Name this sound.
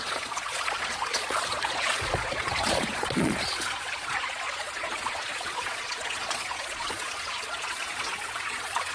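creek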